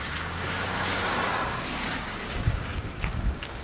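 Gusty storm wind blowing over the microphone, with a low steady hum for the first couple of seconds and low rumbling buffets about three seconds in.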